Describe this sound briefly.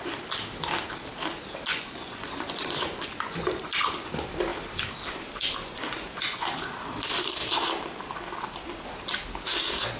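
Close-miked eating: a woman chewing and biting into chicken curry with rice, with wet mouth clicks and smacks coming at irregular intervals and a few louder bites.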